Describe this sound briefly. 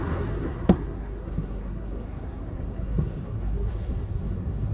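A car's engine and tyres heard from inside the cabin as it moves off and drives slowly.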